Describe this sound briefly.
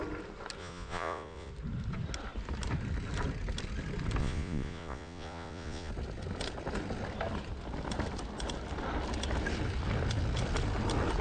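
Mountain bike rolling down a dirt singletrack, with a continuous rushing noise and frequent sharp clicks and rattles from the bike over the rough trail.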